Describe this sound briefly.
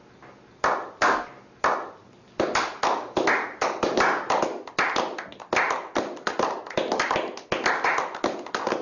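A slow clap: one person claps slowly.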